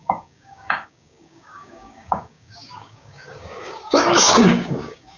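A person sneezes once, loudly, about four seconds in. Before it come a few short soft taps.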